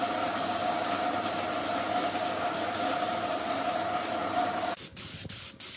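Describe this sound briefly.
Gravity-feed spray gun hissing as it sprays paint, with many brief interruptions.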